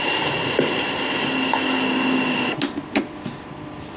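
Low hiss with a faint steady hum that stops about three seconds in, broken by four sharp clicks, the last two close together.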